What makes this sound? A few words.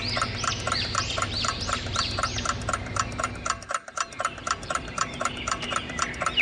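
clock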